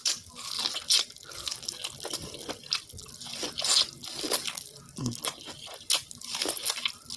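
Close-up biting and chewing of seasoned corn on the cob: irregular crunches as kernels are bitten off the cob, with wet mouth sounds between them.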